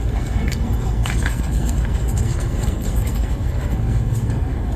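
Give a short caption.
Dogs moving about.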